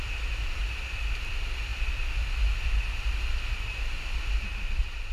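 A river rushing over rocks, with wind buffeting the microphone in uneven low rumbles and a steady high-pitched drone above.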